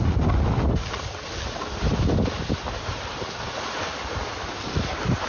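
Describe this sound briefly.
Skis hissing and scraping over groomed snow.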